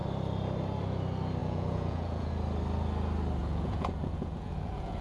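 Can-Am Maverick 1000's Rotax V-twin engine running steadily under throttle as the side-by-side drives on dirt, heard from the onboard camera. A single short knock about four seconds in.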